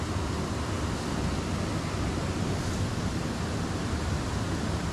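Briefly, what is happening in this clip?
Steady rushing of flowing water in a small ditch, an even, unbroken hiss.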